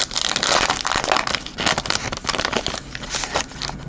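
Foil wrapper of a sports-card pack being torn open by hand and crinkled as the cards are pulled out: a rapid, irregular crackling, densest in the first two seconds and thinning out toward the end.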